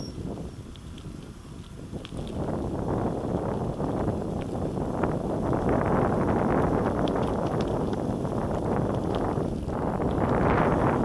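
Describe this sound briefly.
Wind buffeting the microphone of a mountain bike on the move, mixed with the bike rattling and knocking over a rough paved lane.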